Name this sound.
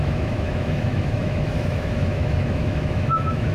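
machine hum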